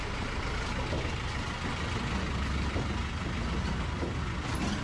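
A motor vehicle's engine running, a steady low rumble over general street noise.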